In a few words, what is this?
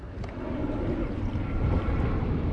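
engine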